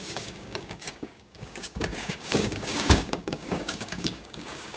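Large cardboard TV carton being slid up and off the television: cardboard scraping and rustling against the plastic-wrapped set, with scattered knocks and one louder thump about three seconds in.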